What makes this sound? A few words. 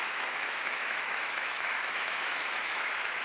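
applause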